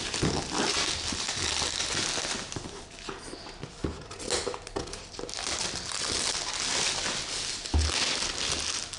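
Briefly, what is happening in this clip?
Packaging being handled and unwrapped, crinkling and rustling.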